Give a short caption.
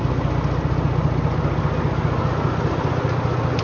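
Fire truck engine idling steadily with a low, even hum, with a few light clicks over it.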